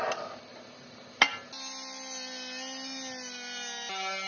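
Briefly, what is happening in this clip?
Drill press with a twist bit boring into a thick steel block: a steady, noisy cutting sound, loudest in two stretches.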